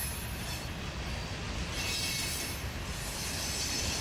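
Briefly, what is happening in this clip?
Empty covered grain hopper cars of a freight train rolling past with a steady low rumble of wheels on rail.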